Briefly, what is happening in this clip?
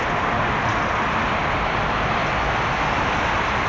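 Boeing 767-300F freighter's turbofan engines running at low power as the aircraft rolls out and taxis after landing: a steady jet rush.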